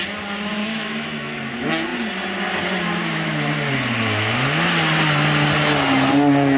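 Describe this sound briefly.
Peugeot 206 rally car at speed, its engine climbing in pitch through the gears with short dips at each shift and growing loud as it passes close.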